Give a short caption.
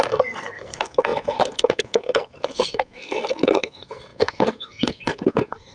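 A Labrador puppy chewing an empty plastic water bottle, the plastic crackling and crunching in quick irregular clicks.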